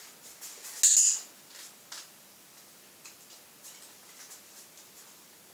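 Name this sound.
click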